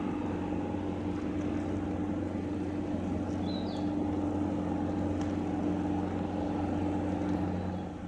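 Steady low drone of a ship's diesel engines with a hum of a few fixed tones, fading away near the end. A single short bird chirp about three and a half seconds in.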